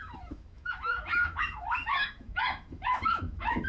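English Cocker Spaniel puppies whining and yipping: a falling whine, then a run of about five high calls in quick succession, each bending in pitch.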